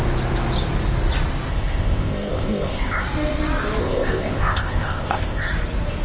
Zhongshan District, Keelung - soundwalk
Walking through the old mall, Sony PCM D50 + Soundman OKM II
台北市 (Taipei City), 中華民國, 24 June, 18:00